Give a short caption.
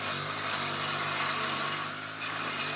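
Stump grinder running steadily under load, its engine droning while the spinning toothed cutter wheel grinds into a tree stump.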